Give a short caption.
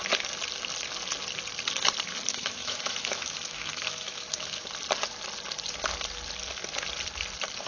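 Sprat fish frying in hot oil in a metal pot, sizzling with dense crackling and popping, with a fork now and then scraping and clinking in the pot as the fish are turned.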